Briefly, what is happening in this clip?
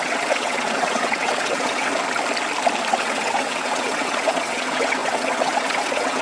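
Small mountain creek spilling in two little cascades over mossy rocks into a shallow pool: a steady splashing, babbling rush of water, light and without deep rumble.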